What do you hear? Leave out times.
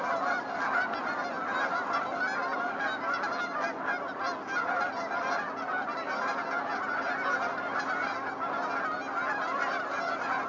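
A large flock of Canada geese honking, many calls overlapping in a dense, unbroken chorus.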